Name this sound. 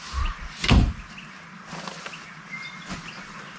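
knock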